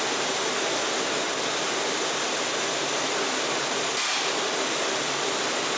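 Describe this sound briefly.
Steady running noise of a Bombardier R179 subway car, heard from inside the car.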